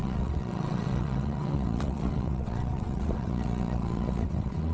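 Small motorcycle's engine running steadily while it is ridden along.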